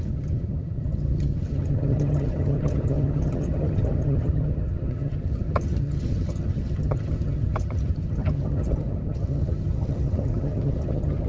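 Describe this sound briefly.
Kia Mohave SUV driving on a rough dirt forest road, heard from inside the cabin: a steady low rumble of engine and tyres.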